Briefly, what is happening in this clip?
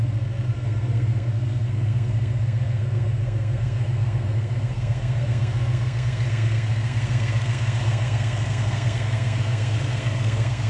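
347 stroker small-block Ford V8 of a 1966 Mustang Fastback idling steadily with a deep, even exhaust note.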